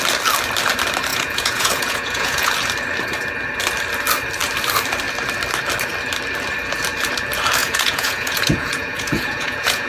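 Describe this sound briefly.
Crunchy Hot Cheetos being chewed, with the snack bags crinkling: a quiet, irregular run of small crackles and clicks.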